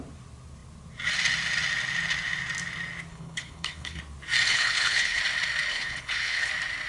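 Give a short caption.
Arrow shaft spinning on an arrow-spinner tool, giving a steady whirring hum.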